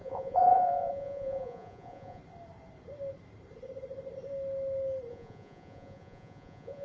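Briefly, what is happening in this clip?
Zebra dove (Bangkok-type perkutut) cooing.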